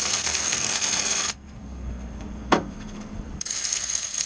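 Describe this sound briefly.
Arc welding steel strut channel.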